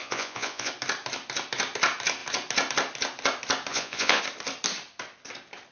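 A tarot deck being shuffled by hand: a quick run of crisp card clicks, about six or seven a second, trailing off near the end.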